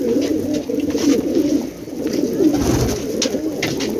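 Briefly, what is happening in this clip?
A flock of domestic pigeons cooing continuously, close up.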